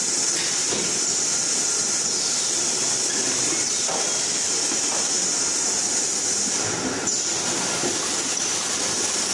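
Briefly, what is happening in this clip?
Bottling and automatic case-packing line machinery running: a loud, steady mechanical din with a high hiss over it, and faint knocks now and then.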